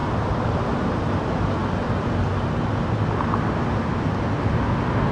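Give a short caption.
Steady outdoor background noise with the low hum of distant traffic.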